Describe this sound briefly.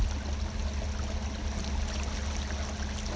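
Water trickling and splashing against the hull of a slowly moving boat, over a steady low hum.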